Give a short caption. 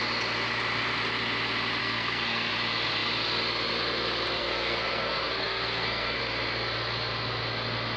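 Scania 114G vacuum tanker's straight-six diesel running steadily while driving its rotary vacuum pump to pump bacterial sludge through the hose.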